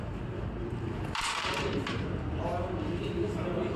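Carrom break shot: the striker hits the centre stack of carrom men about one and a half seconds in with a sharp crack, followed by about half a second of clatter as the pieces scatter across the board.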